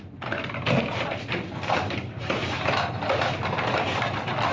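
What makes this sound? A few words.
desk handling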